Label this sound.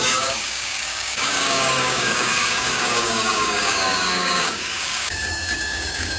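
angle grinder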